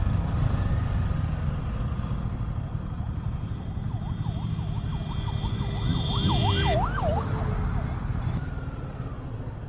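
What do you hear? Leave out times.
Low rumble of a Royal Enfield Himalayan 450's single-cylinder engine with road noise, dying down as the bike slows.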